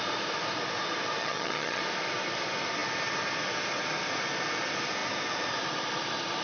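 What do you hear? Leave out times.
CNC router spindle running at high speed while its bit routes a door-panel profile into a board: a steady, loud machining noise with a faint high whine.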